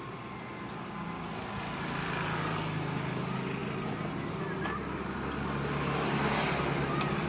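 Street traffic with a vehicle engine running close by, getting louder about one and a half seconds in and deepening partway through, with a few sharp clicks near the end.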